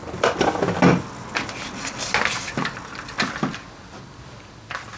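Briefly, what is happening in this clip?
Light clicks and taps of hands handling a small foam RC plane and its tiny battery plug.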